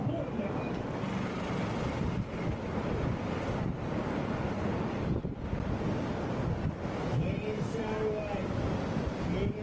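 Ocean surf breaking and washing through the shallows in a steady roar of whitewater, with wind buffeting the microphone.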